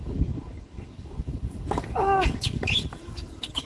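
Tennis ball struck by rackets during a rally: a sharp crack about two seconds in and another right at the end, each followed by a short falling tonal sound, with lighter taps between them.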